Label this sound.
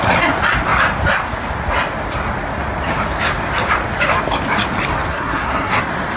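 dog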